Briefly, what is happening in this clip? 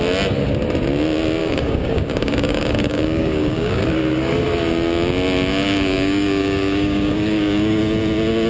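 Kawasaki KX500 two-stroke single-cylinder dirt bike engine under way, its pitch rising and falling over and over as the throttle is opened and rolled off.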